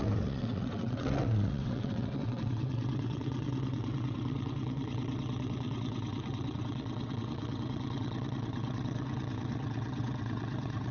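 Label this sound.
pickup truck engine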